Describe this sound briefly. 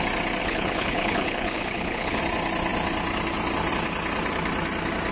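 Mercedes-Benz 1417 truck's diesel engine idling steadily during a warm-up run after the truck has stood unused.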